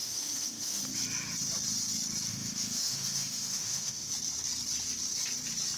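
Thin plastic bag crinkling and rustling in short crackles as it is gathered and tied around a fruit cluster, over a steady high-pitched buzz and a low drone.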